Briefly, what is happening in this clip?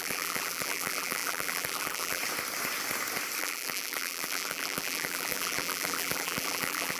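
Steady, sustained applause from a standing studio audience and cast: a standing ovation.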